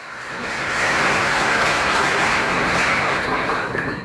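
Audience applauding: the clapping builds over the first second, holds, and dies away near the end.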